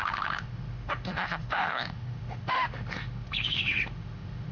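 White budgerigar chattering: a string of short, scratchy warbling squawks and chirps in about half a dozen quick bursts.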